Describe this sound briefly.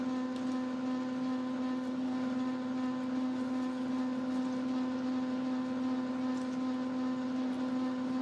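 Metal lathe turning a pin while a tool cuts a grease groove into it, giving a steady pitched hum over the machine noise.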